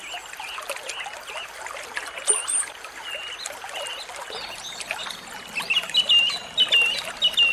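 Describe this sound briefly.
Small songbirds calling over a steady rush of running water: sharp high whistles sliding downward, quick series of chips and buzzy trills.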